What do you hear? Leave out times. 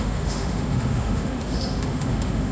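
Steady low background rumble, with about five short, high chirps scattered through it.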